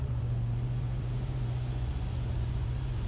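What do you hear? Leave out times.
Semi-truck diesel engine idling steadily with a deep, even hum.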